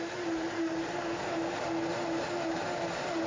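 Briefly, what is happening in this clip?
Cecotec Power Black Titanium jug blender motor running at a steady high speed, blending coffee, milk and ice cubes into an iced coffee.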